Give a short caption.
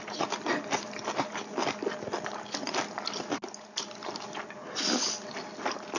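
Two people eating close to clip-on microphones: chewing, biting and crunching with many small wet clicks and smacks, and a few hissing slurps of noodles. A faint steady hum runs underneath.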